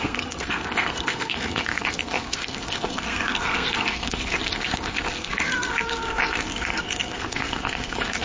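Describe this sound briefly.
Several cats chewing and lapping boiled carp from a plate close to the microphone, with a steady run of small wet clicks and smacks and an occasional louder knock.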